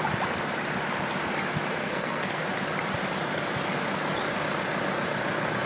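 Steady, even rush of flowing floodwater, with a few faint high bird chirps over it.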